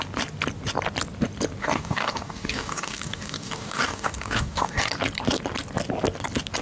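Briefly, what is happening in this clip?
Close-miked chewing of a mouthful of hongeo samhap (fermented skate with pork and aged kimchi), with dense, irregular wet crunching throughout.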